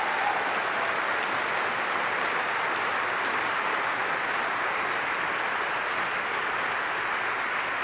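Large seated audience applauding steadily, a sustained even clapping with no break.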